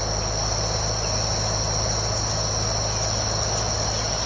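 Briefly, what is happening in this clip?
Steady chorus of insects: a constant high-pitched ringing in several pitches at once, over a low steady rumble.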